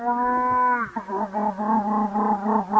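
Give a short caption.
Border collie yowling in excitement.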